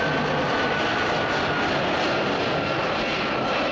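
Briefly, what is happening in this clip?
Boeing 747-400F freighter on final approach with gear down: its four jet engines give a loud, steady rush of noise.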